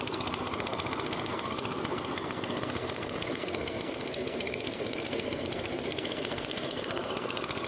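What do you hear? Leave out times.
Engine-driven rice thresher with a water-cooled engine running continuously as bundles of rice stalks are fed into its drum. The pitch wavers up and down as the machine takes the load.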